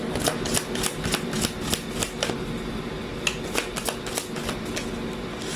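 A deck of cards shuffled by hand: a quick run of soft flicks and clicks that thins out after about two and a half seconds.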